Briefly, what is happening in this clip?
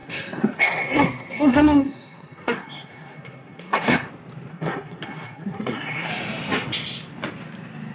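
Packing tape on a cardboard shipping box being cut with a blade and the flaps pulled open: scraping, tearing and sharp cardboard knocks.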